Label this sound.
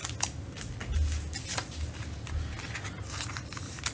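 card handling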